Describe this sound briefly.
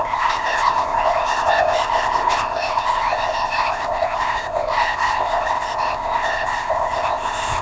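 Large flock of snow geese calling overhead: a dense, steady chorus of many overlapping honking calls.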